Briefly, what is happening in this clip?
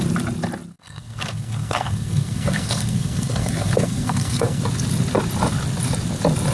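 A wet heap of live shrimp and crabs on a plastic sheet, crackling and scraping as hands rake through it and the shrimp flick, giving many small clicks and wet rustles. A steady low hum runs underneath.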